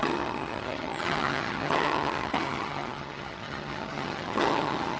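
A tennis ball struck back and forth with rackets in a doubles rally on a clay court: a handful of sharp pops, one to two seconds apart, over a steady background hum.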